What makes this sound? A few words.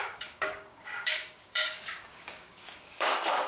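shower water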